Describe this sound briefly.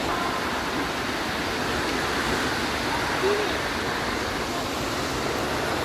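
Steady rush of splashing water in a large indoor pool hall, with water gushing from a tube slide's outlet into the pool. Faint voices of swimmers mix in.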